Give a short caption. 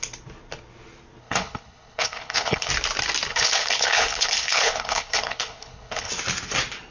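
Plastic foil wrapper of a Panini Prizm football card pack crinkling and tearing as it is ripped open.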